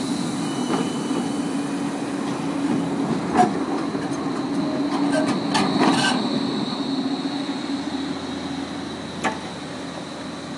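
Low-floor electric tram passing close by, with a steady hum and a thin high whine. Its wheels give sharp clacks, one about three seconds in, a quick cluster around five to six seconds in, and a last one near the end.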